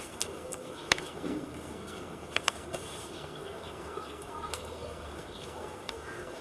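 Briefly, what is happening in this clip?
Scattered light clicks and rustling as small plastic toner-cartridge gears are handled and wiped with a tissue.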